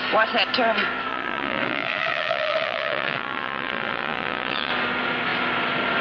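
Car driving at speed, its engine running steadily, with a screech of tyres skidding for over a second about two seconds in.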